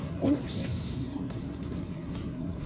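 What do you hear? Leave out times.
Broth pouring from a carton into a steel pot of cut potatoes: a faint trickle of liquid.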